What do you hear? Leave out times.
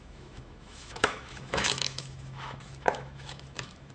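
Paper booklet being handled and leafed through.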